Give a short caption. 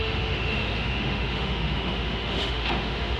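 Boom lift's engine running with a steady drone.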